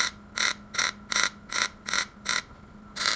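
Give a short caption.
MIG welder laying a string of short stitch welds on thin sheet steel.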